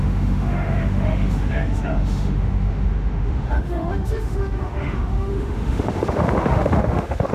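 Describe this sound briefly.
First-generation Mazda RX-7's carbureted rotary engine heard from inside the cabin, pulling up through the gears with its pitch rising.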